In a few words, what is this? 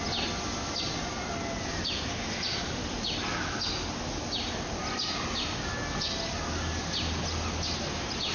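bird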